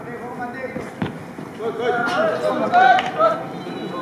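Shouting voices of players and onlookers around a football pitch, loudest in the second half, with a single sharp kick of the ball about a second in.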